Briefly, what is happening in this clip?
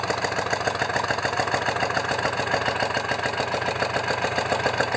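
Mazda CT's 1147 cc air-cooled V-twin engine running steadily on a stand, with a fast, even mechanical ticking over its exhaust beat.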